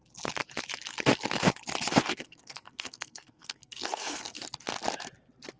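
Foil wrapper of a Donruss basketball trading-card pack crinkling and tearing as it is ripped open, in two stretches of crackly rustling.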